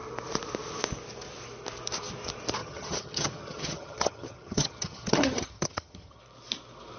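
Knocking, clattering and rustling of a white plastic laundry basket and bedding being handled while a cat moves and gets out from under it. There is one short cry falling in pitch about five seconds in.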